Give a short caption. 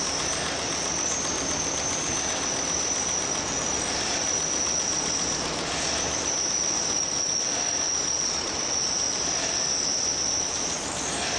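Motorized found-object sound sculpture, a small clamped motor with a coiled spring hanging to a paper cup, giving a steady high-pitched whine over a hiss.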